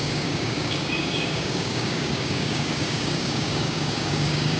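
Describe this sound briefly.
Street traffic, mostly motorbikes with some cars, passing on a wet road in a steady stream.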